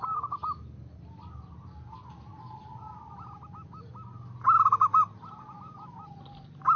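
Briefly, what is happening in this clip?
Zebra dove (perkutut) singing.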